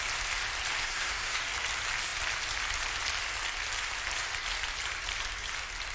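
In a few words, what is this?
noise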